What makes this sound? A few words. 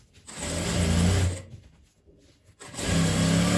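sewing machine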